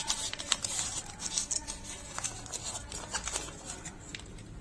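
Foil inner wrapper of a KitKat bar crinkling and crackling as fingers peel it open, a dense run of crackles in the first two seconds, then sparser ones.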